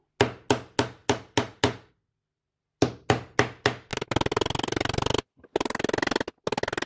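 Hammer blows on a wooden subwoofer cabinet being fitted together: a run of six sharp strikes, a pause, and four more, about three a second. From a little past halfway, a rapid rattle runs in short spells.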